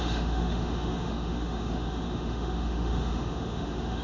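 A steady low electrical hum with faint room tone and nothing else clearly standing out.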